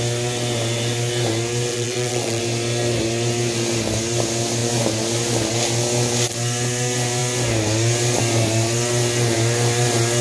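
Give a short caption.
Petrol string trimmer (whipper snipper) running at high revs and cutting grass.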